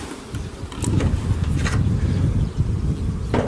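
Carniolan honey bees buzzing steadily over an opened hive super, the frame top bars uncovered, with a few brief clicks and rustles of the hive cover being handled.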